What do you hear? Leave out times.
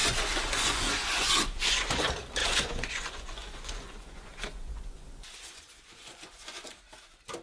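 A new chest freezer being unpacked.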